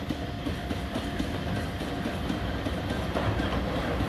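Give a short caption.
Electric-locomotive-hauled freight train of limestone hopper wagons approaching.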